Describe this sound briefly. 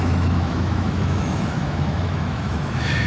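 Steady low drone of a motor vehicle's engine running nearby.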